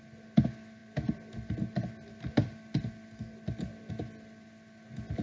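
Computer keyboard typing: a dozen or so irregular keystroke clicks that stop shortly before the end, over a faint steady electrical hum.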